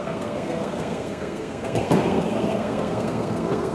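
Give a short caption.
A green and gray 1.5 hp inflatable (bounce-house) blower runs steadily, blowing air through a launch tube.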